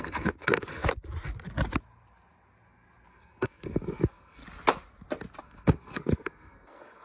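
Scuffing handling noise on a hand-held phone for about two seconds, then a string of irregular sharp knocks as it is carried over a concrete path.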